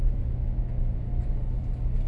Changhua County, Taiwan - Taiwan High Speed Rail
Taiwan High Speed Rail, from Taichung Station To Chiayi, Binaural recordings, Zoom H4n+ Soundman OKM II
Yuanlin Township, 湖水巷13-1號, 30 January 2014